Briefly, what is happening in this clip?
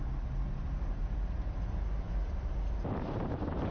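Chevrolet K5 Blazer driving on a washboard gravel road.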